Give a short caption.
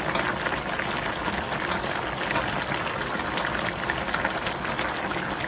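Pan of pickled-vegetable fish hotpot broth at a full boil, bubbling and popping steadily.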